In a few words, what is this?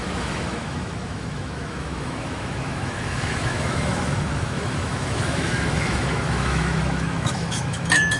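street traffic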